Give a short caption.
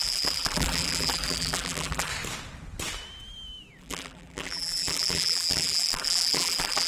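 Aerial fireworks going off: a quick run of sharp bangs.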